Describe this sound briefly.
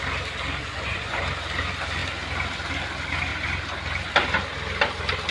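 Massey Ferguson 1035 DI tractor's three-cylinder diesel engine running steadily under load while pulling a disc harrow, with the harrow's discs scraping and rattling through dry soil.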